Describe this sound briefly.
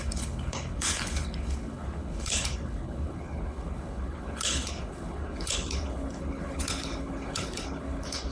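Metal snips cutting through a thick, curled toenail: a string of sharp snips and clicks at irregular intervals, with a few louder snaps among them.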